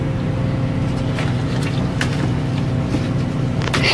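Soft squishes and light taps of gloved hands handling raw, seasoned half chickens on aluminum sheet pans, a few small clicks with a slightly louder cluster near the end, over a steady low hum.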